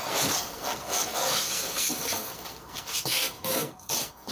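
Cardboard scraping and rubbing against cardboard as an inner box is pulled up out of a shipping carton, with packing peanuts shifting, in a run of uneven scrapes, the loudest about three and a half seconds in.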